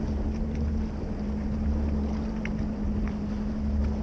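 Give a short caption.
Bass boat running at speed: a steady outboard engine drone and hum, with water rushing along the hull and wind buffeting the microphone.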